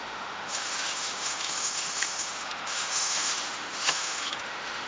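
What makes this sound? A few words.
pouring water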